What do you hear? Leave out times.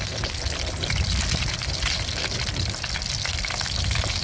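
A fish tail fried in hot oil in a pan on a portable gas stove.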